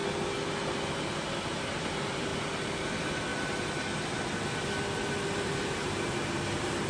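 Steady flight-deck noise of an Airbus A330-300 in flight: an even rush of air and ventilation hum with a constant low tone.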